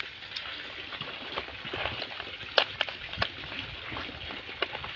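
Fresh leaves rustling and crackling as hands fold them into a parcel and pin it with thin twig slivers. A few sharp clicks stand out, the loudest about three seconds in.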